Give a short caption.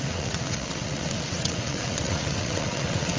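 Steady rushing noise with fine crackling from a steaming hot volcanic mudflow pouring down a river channel.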